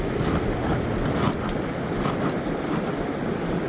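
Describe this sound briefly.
Steady rushing of flowing river water, with a few faint clicks scattered through it.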